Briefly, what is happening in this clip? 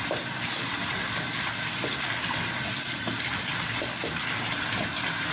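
Bathtub tap running steadily into a filling tub, with a bull terrier snapping and lapping at the falling stream: irregular short splashes and clicks over the rush of water.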